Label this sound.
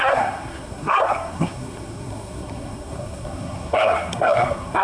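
dog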